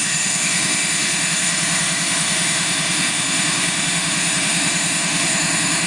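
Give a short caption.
6.7-litre Cummins turbo-diesel running steadily at high idle with the exhaust brake engaged, a constant drone with a high steady whistle over it.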